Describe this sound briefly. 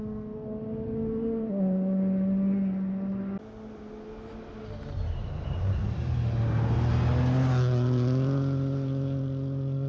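Rally cars' engines revving hard on a gravel stage, several cars approaching and passing one after another. The pitch climbs through each gear and drops at the shifts, and each car is loudest as it goes by.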